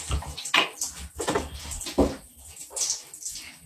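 Shower water running, a faint steady hiss, under irregular rustling and handling noises and a few brief murmurs.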